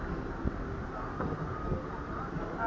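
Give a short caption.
Open-deck ambience on a cruise ship: a steady low rumble with irregular gusty thumps, and faint voices in the background.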